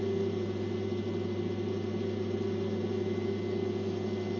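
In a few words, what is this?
lathe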